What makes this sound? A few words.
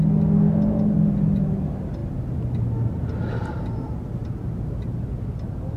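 hum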